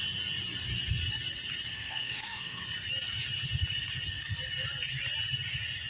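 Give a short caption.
Outdoor ambience of steady insect chirring, with wind rumbling on the microphone.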